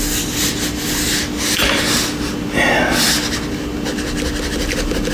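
Black Crayola crayon scratching short strokes across drawing paper, faint, with a louder stroke or tap about two seconds in.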